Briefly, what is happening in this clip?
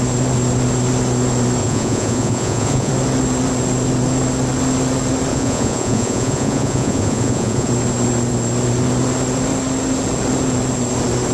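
Electric motors and propellers of a hexacopter in flight, heard up close from a camera taped to one of its arms: a steady buzzing hum whose pitch wavers a little as the motors adjust, with a thin high whine running over it.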